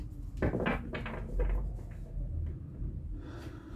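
Tarot cards being handled and laid down on a tabletop: a few short slaps and slides of card, the loudest about half a second in, then softer ones.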